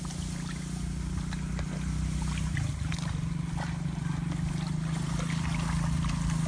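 A steady low engine drone, with small splashes and sloshing of shallow muddy water as hands grope through it.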